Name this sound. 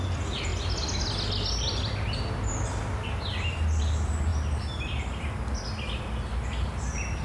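birds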